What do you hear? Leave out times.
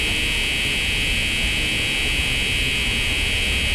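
Cicada chorus in the trees.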